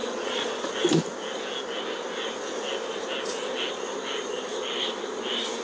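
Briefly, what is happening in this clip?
Steady buzzing of honey bees swarming over an opened hive box as its honey frames are worked.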